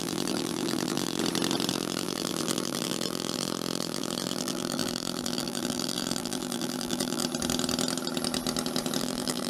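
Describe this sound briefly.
Seal Major 30cc four-cylinder side-valve model petrol engine running steadily without a silencer, a raucous, even exhaust beat.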